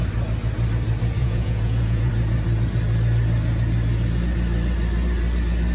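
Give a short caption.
Suzuki GSX-R750's inline-four engine idling just after starting, running loud through an open header with the stock muffler removed.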